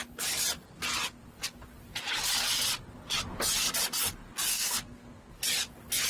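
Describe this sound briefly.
Aerosol can of spray foam hissing in many short bursts as the foam is squirted out.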